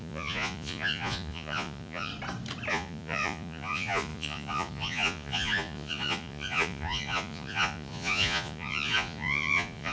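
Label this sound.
parrot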